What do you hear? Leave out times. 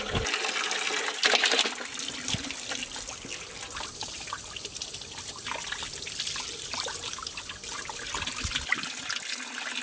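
Tap water running and splashing into an aluminium basin while plucked quail are rinsed under it by hand. The splashing changes abruptly a few times.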